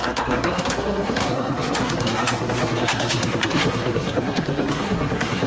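Rapid, irregular machine-gun fire, many sharp cracks in quick succession, over the steady drone of an aircraft overhead.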